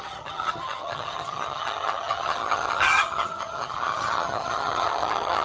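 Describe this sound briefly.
A flock of white laying hens clucking continuously, many birds calling over one another, with occasional sharp clicks and knocks.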